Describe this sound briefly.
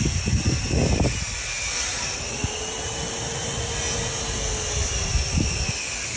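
Outdoor ambience: wind rumble and handling bumps on the microphone, under a faint distant motor drone that slowly rises and falls in pitch.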